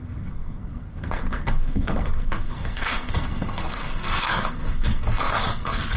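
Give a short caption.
The plastic wrap and cardboard of a sealed box of Upper Deck Extended hockey cards being torn open.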